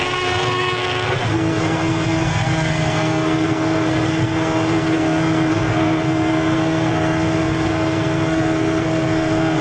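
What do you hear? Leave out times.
Honda CBR1100XX Super Blackbird's inline-four engine held at high revs at about 300 km/h, a steady engine note under heavy wind noise.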